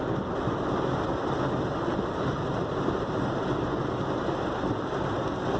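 Heavy rain falling on a car's roof and windscreen, a steady dense noise heard from inside the cabin.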